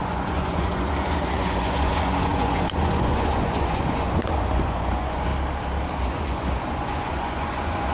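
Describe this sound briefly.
City transit buses' engines idling close by, a steady low rumble.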